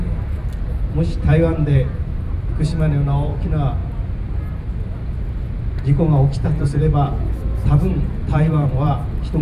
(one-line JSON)
{"title": "National Chiang Kai-shek Memorial Hall, Taipei - anti–nuclear power", "date": "2013-06-14 19:11:00", "description": "Japanese anti–nuclear power activists, 菊地洋一（きくち よういち), Sony PCM D50 + Soundman OKM II", "latitude": "25.04", "longitude": "121.52", "altitude": "8", "timezone": "Asia/Taipei"}